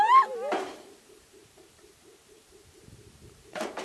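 A woman wailing in grief, a high held cry that wavers and falls away within the first half second. A short noisy burst follows, then a much quieter stretch with a faint rapid pulsing, and a sharp burst near the end.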